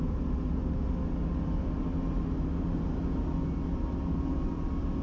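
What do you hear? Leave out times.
Steady engine and road noise of a camper cruising at constant speed, heard from inside the cab, with a constant low drone and no change in pace.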